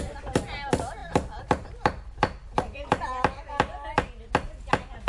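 Food being chopped with a knife on a cutting board in steady, even strokes, about three a second, with faint voices between the strokes.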